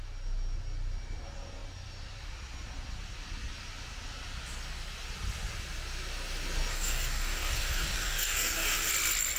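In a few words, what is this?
tool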